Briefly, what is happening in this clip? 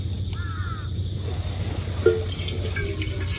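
Water poured from a plastic bottle into a metal gooseneck kettle.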